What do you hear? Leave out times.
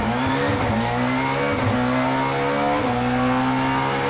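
In-car sound of a BMW 320i STW E36 race car's naturally aspirated 2.0-litre four-cylinder engine with individual throttle bodies, revving hard and climbing through the gears, its pitch dropping sharply at each upshift.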